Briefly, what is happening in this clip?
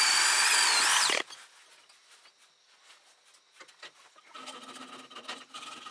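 Electric drill boring holes through a steel knife blank, its motor whine dipping and recovering again and again as the bit bites into the steel.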